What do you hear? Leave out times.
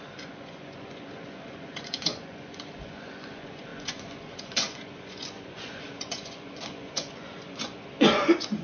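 Scattered small metallic clicks and taps of parts and fasteners being handled by hand while fitting an ATV exhaust, irregular and light.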